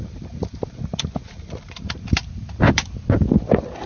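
Clicks and knocks of an AR-15 rifle being picked up, carried and readied by hand, sparse at first and then several louder clacks close together in the second half.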